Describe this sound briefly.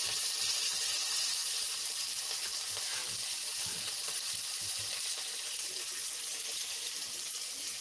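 Sliced onion and ginger sizzling as they fry in a little hot oil in a kadai.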